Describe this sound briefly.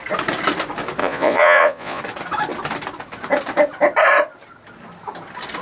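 Hens squawking and clucking as they are grabbed off the roost.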